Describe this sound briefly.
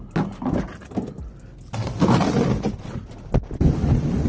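A large cardboard box scraping and rubbing as it is pushed into a car's cabin against the seats and headliner, with irregular knocks and bumps.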